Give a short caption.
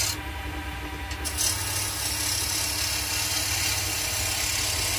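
A freshly sharpened bowl gouge cutting a spinning wooden spindle on a Draper wood lathe.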